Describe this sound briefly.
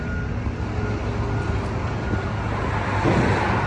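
Street traffic: a steady low rumble.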